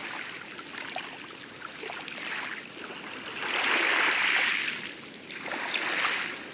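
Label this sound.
rowboat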